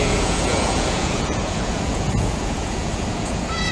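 Outdoor street ambience: a steady noisy rumble of distant traffic and wind on the microphone. A brief high-pitched squeal comes just before the end.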